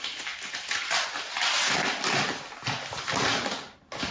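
Paper wrapping crinkling and rustling in the hands as a package is unwrapped, in uneven scrunches with a short pause about four seconds in.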